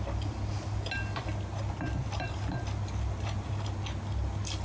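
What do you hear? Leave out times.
Chopsticks and a spoon clinking and scraping against a ceramic plate and bowl while eating rice, in light scattered clicks over a steady low hum.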